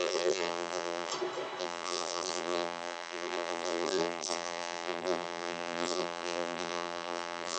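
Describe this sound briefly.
Small metallic clicks and rattles of a nut being tightened by hand onto the terminal of a replacement heating rod in a pillar room heater's steel housing, irregular.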